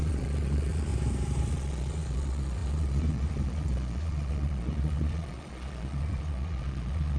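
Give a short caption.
Komatsu motor grader's diesel engine running steadily as it spreads gravel, a deep low rumble.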